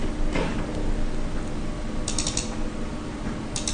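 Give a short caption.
Computer keyboard typing and clicking: irregular taps and short runs of keystrokes with pauses between them.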